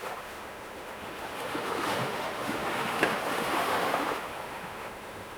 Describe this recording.
sound of the tide, Small fishing port, Birdsong, Sound of the waves, Zoom H2n MS +XY